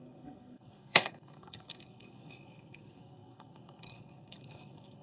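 One sharp glass clink about half a second in, followed by small clinks and a thin trickle of coffee being poured into a glass.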